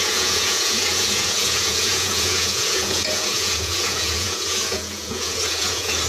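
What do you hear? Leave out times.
Onion and spice masala sizzling in hot oil in a pressure cooker pot, stirred with a metal ladle that scrapes and clinks against the pot.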